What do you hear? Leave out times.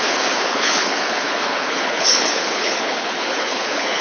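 Autorack freight cars rolling past: a steady roar of steel wheels on rail, broken by scattered sharp clanks and rattles.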